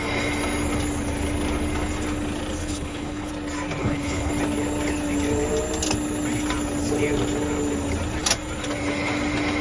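John Deere tractor engine running steadily, heard from inside the cab, with a steady droning hum over a low rumble while the front loader works a wrapped silage bale. A few light knocks come through.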